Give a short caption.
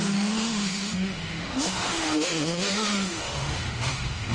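Motocross dirt bike engines revving hard and easing off as the riders accelerate, shift and brake. The engine pitch climbs and drops again and again, with short dips in loudness between passes.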